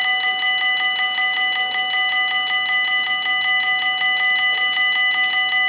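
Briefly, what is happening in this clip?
Electric warning bells of a Dutch automatic half-barrier level crossing ringing continuously, several bells together, in a fast, even clang. This is the warning signal that a train is approaching and the barriers are down.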